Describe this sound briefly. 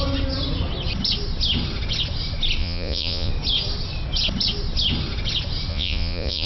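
Small birds chirping.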